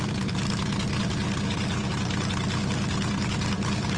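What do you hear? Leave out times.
Off-road competition car's engine idling steadily with a low, even drone.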